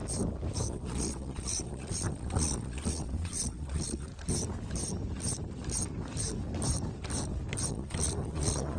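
Spinning fishing reel being cranked to retrieve line: an even ratcheting clicking, about three a second, over low wind noise.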